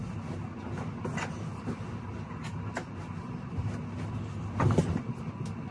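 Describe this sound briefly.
Bedding and pillows rustling and bumping as a bed is made, a few short sharp rustles and knocks over a steady low room hum.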